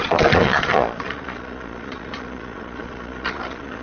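About a second of clattering knocks near the start: a stiff Kydex holster and its belt clip being handled and knocked against a wooden workbench. After that only faint ticks of handling.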